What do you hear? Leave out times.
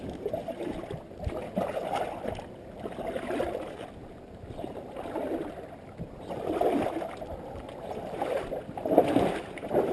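Wind buffeting the microphone in uneven gusts, with footsteps on the rocky riverbank.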